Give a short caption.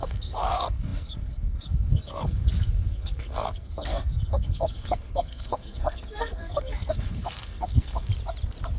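Domestic hen clucking.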